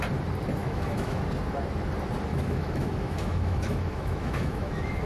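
Running noise heard inside a 25G passenger coach on the move: a steady, loud rumble of steel wheels on rail, with a few sharp clicks from the track.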